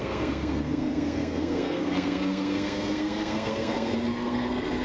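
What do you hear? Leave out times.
Greater Anglia Class 321 electric multiple unit pulling away and accelerating past.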